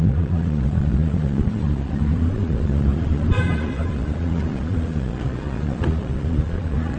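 Traffic and idling cars in a street with people talking around them, and a short car horn toot about three and a half seconds in.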